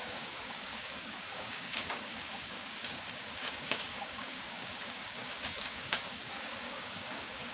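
Steady hiss of rain, with scattered light clicks and ticks from thin woven strips being pushed and tapped into place by hand. The sound cuts off abruptly near the end.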